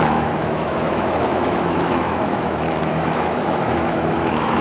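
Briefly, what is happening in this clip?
Motorcycle engines running at steady revs as riders circle a wall-of-death drum.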